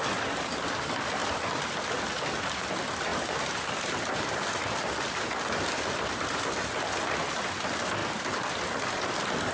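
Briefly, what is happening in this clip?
Hail falling hard: a dense, steady clatter of countless small ice stones striking the ground, plastic wheelie bins and a parked pickup truck.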